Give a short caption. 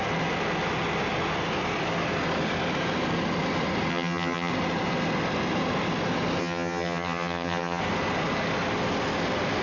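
Helicopter cabin noise in flight: the steady drone of the engine and rotor, with a thin constant whine over it.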